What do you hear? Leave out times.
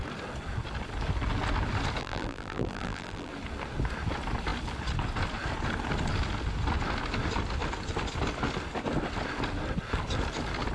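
Trek Rail electric mountain bike running fast down a rough dirt and loose-stone trail: tyres rumbling and crunching over rocks, with constant knocks and rattles from the bike over the bumps, and wind buffeting the microphone.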